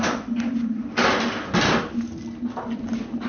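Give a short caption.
Scattered knocks, clatter and rustling of work and handling on a building site, over a steady low hum.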